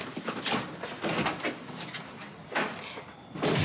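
Footsteps and a back door being opened and shut: a few light knocks, a sharp click about three seconds in, and a heavier thud near the end as the door closes.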